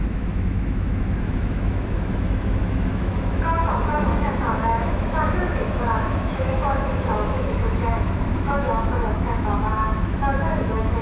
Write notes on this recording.
From the station hall, Then walk towards the direction of the station platform